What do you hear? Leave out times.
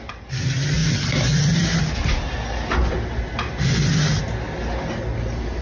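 Remote-control toy spider moving across a laminate floor: a faint, intermittent motor whirr with rubbing and scraping, and a few sharp knocks.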